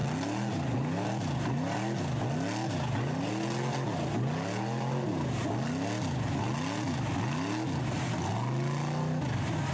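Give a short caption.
Tractor-tire mud truck's engine revving hard while it pushes through a deep mud pit.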